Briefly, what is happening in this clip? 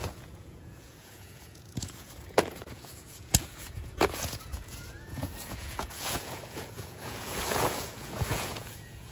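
Irregular sharp knocks and clacks over ongoing scraping and rustling.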